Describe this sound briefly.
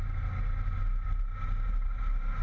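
Honda VFR800 V-Tec's V4 engine running steadily under way, heard from the bike with wind and road noise; the engine note rises and falls a little several times.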